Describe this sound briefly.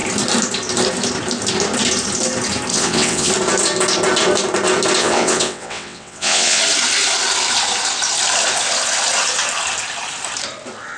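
Water running from a kitchen tap and splashing over hands into a steel sink, dropping out briefly a few times.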